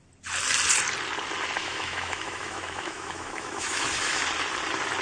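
Poha kachori deep-frying in hot oil in a kadai. The oil starts sizzling suddenly about half a second in, bubbling loudly and steadily, and grows louder again about four seconds in.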